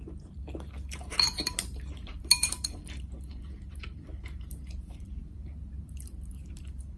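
Metal utensil clinking twice against a glass bowl, about one and two seconds in, each clink ringing briefly, as noodles are stirred and lifted. Soft mouth clicks and chewing sounds are scattered around it over a low steady hum.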